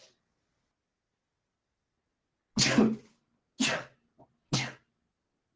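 A man sneezing three times in a row, about a second apart, starting about three seconds in.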